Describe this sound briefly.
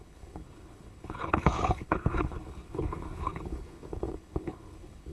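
Kayak paddle strokes: water splashing and dripping off the paddle blade.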